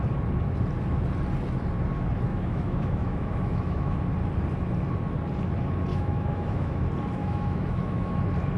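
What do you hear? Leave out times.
Steady low rumble of boat engines with a faint steady whine above it, and wind buffeting the microphone.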